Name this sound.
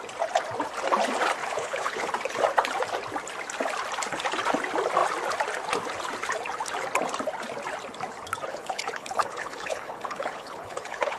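sea waves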